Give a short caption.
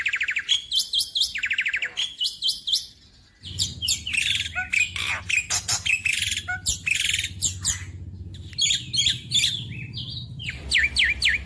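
Black-winged myna singing in bursts.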